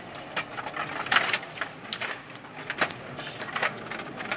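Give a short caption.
Stiga table hockey game in play: a busy run of clicks and clatter from the metal control rods being pushed, pulled and twisted and the plastic players hitting the puck.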